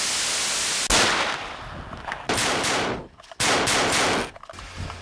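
Steady TV-static hiss that cuts off about half a second in with a loud crack, followed by two longer bursts of gunfire. The gunfire gives way to quieter rustling near the end.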